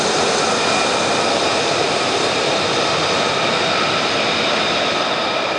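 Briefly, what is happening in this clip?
Lockheed Martin F-35 Lightning II's single Pratt & Whitney F135 turbofan running at taxi power: a loud, steady jet noise with a high whine of several steady tones.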